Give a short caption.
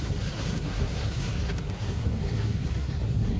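Heavy rain beating on a car's roof and windshield, heard from inside the cabin. It is a loud, steady rush with a deep rumble underneath.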